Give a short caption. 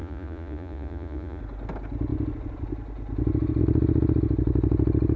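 Honda NC700's parallel-twin engine running at low speed.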